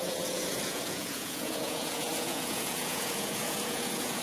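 HO-scale model train coming out of a tunnel and running past close by: wheels rolling on the track with a steady hum, getting louder about two seconds in as the cars pass.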